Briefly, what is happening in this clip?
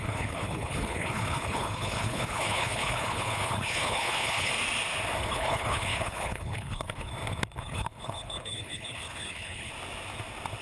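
Steady, loud rush of freefall wind across a skydiving camera's microphone.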